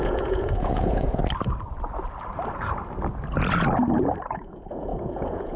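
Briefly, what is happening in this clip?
Muffled underwater sound picked up by a submerged camera: water sloshing and gurgling around the housing.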